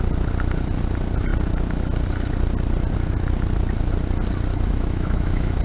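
Steady low rumble of open-water ambience on a muffled outdoor camera microphone, with faint scattered small ticks and splashes.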